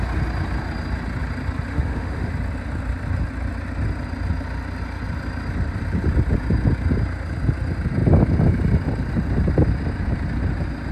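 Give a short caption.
CAT 317 tracked excavator's diesel engine idling steadily, a low even rumble.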